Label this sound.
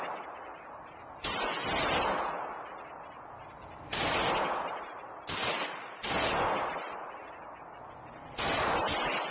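pistol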